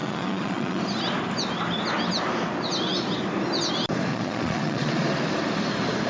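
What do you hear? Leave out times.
Insects trilling in a steady, high pitch over outdoor background noise.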